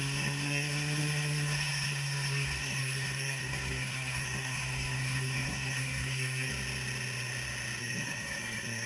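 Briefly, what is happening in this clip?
Suzuki GSX-R750 sportbike's inline-four engine under way.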